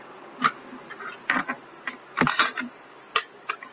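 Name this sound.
object handling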